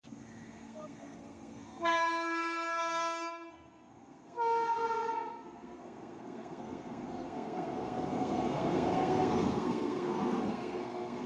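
WAG-9 electric locomotive running light, with no wagons, sounds its horn twice: a longer blast, then a shorter, higher-pitched one. Its running noise then builds as it passes close by, loudest near the end, and begins to fade.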